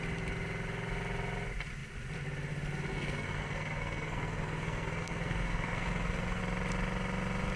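Yamaha Royal Star motorcycle's V4 engine running under way. It dips briefly about one and a half seconds in, then slowly rises in pitch as the bike picks up speed.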